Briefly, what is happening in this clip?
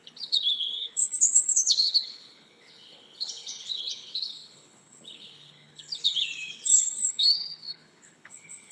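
Songbirds singing.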